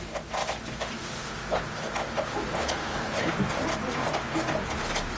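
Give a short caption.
Half a lime being twisted and ground on a plastic hand citrus juicer, giving irregular squeaks, creaks and clicks of fruit and plastic rubbing together.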